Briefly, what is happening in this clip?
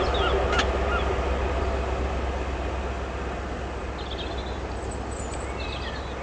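Low diesel rumble of a High Speed Train's Class 43 power car, fading steadily.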